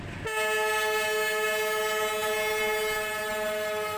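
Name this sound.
train horn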